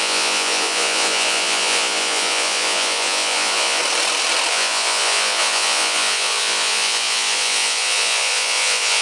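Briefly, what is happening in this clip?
12-amp Masterforce corded reciprocating saw with a metal-cutting blade, running steadily as it cuts through the ribbed steel sheeting of a pole-barn sliding door.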